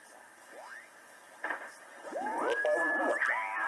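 BITX40 single-sideband transceiver receiving 40-meter amateur radio signals through its speaker while it is being tuned: a rising whistle about a second in, then garbled, off-tune voices that warble in pitch, with a steady heterodyne whistle starting near the end.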